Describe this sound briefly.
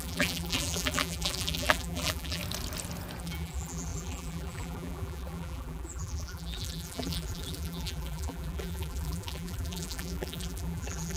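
Silicone spatula stirring a wet chopped eggplant salad in a glass bowl.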